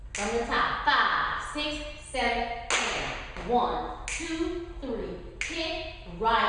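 A woman's voice sounding along without clear words over the taps and stomps of shoes on a hard studio floor, as a line-dance sequence is stepped out.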